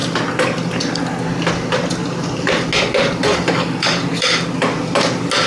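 Metal spoon stirring a thick cocoa, sugar and water mixture in a stainless steel pot, clinking and scraping against the pot's sides in an irregular string of clinks, with a few louder knocks in the second half.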